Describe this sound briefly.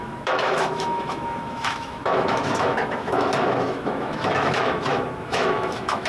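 Heavy steel griddle top being set down on its cart frame and shifted into place: a run of sharp metal clanks and knocks, about eight at uneven intervals, several with a brief metallic ring.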